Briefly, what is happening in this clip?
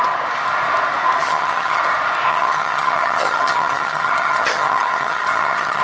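HO-scale model freight cars rolling along the track.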